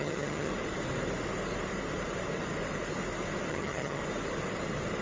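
Steady background noise: an even hum and hiss that does not change, with no separate events.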